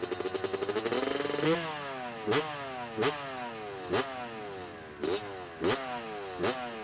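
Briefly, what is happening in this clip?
Honda CR250R's 250cc two-stroke single-cylinder engine running and being revved again and again in quick throttle blips, its pitch climbing and dropping with each blip.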